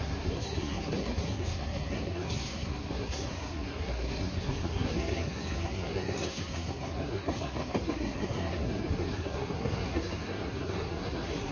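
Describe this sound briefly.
A train's cars rolling steadily past with the clickety-clack of their wheels, mixed with frequent short, high squeals and clicks from the wheels on the rails.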